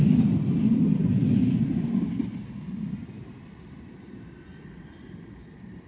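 A vehicle's low rumble, loud at first, fading away about two seconds in as it passes off. A few faint, short high chirps follow in the quieter background.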